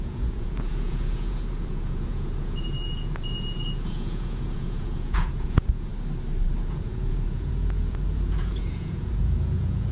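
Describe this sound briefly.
Interior ride noise of a Solaris Urbino 8.9 city bus under way: a steady low engine and road rumble.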